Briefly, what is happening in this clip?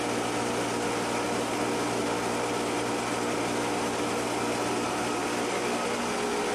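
Atta chakki flour mill driven by a 20 hp electric motor through V-belts, running steadily: a continuous whirring hum with several steady tones in it.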